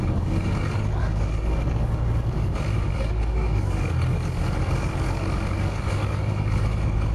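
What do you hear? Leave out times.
Scania OmniCity double-decker bus under way, heard from inside the saloon: the engine and drivetrain run with a loud, steady low drone.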